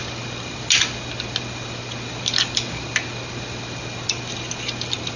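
Small metal clicks and taps of a Harrington & Richardson American Double Action revolver being reassembled, as its cylinder is seated in the frame and the cylinder pin is handled. A sharp click just after the start and another about a second in, a quick cluster of clicks around two and a half seconds, then lighter ticks near the end.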